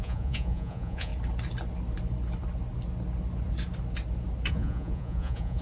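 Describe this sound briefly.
Biting and chewing of ripe cantaloupe close to the microphone, with many short scattered mouth clicks, over a steady low hum.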